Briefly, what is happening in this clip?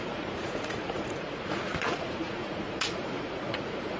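About a dozen sharp cracks, irregularly spaced, over a steady outdoor hiss.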